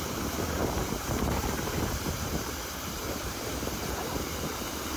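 Wind buffeting the microphone in uneven gusts over the steady rush of a passenger boat's churning wake.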